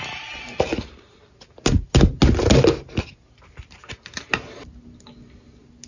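Plastic lid and cup of an instant cup-rice container being handled: a quick run of sharp plastic clicks and rattles, loudest about two to three seconds in, followed by a few light taps. After that only a faint steady hum is left.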